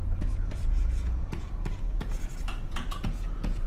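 A pen stylus scratching across a graphics tablet in many short, irregular drawing strokes, over a low steady hum.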